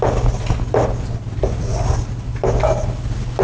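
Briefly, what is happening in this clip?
Chalk on a chalkboard: a dozen or so short, sharp strokes and taps, irregularly spaced, as lines and letters are drawn, over a steady low room hum.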